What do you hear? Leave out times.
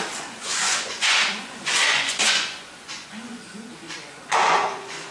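Fat-tire e-bike being handled into a welded steel hitch rack: a run of scuffs and rattles.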